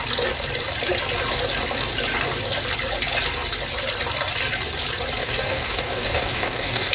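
A stream of water pouring from above into a full plastic basin, splashing steadily on the water's surface.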